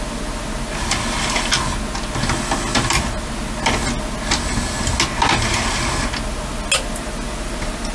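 VHS deck mechanism of a Toshiba DVR20 VCR/DVD combo running under its own motor, with irregular clicks and clacks of levers and cam gears as the guides and pinch roller move through their positions. The repairer guesses the deck is going into a fault mode.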